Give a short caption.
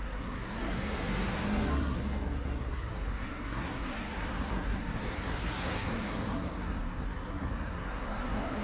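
Car driving through town traffic: steady engine and tyre-on-road noise that swells several times.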